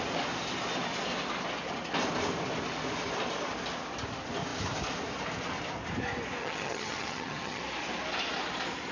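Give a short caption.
Sumitomo hydraulic excavator running as it tears down a brick building, with repeated clattering and crashing of falling bricks and debris.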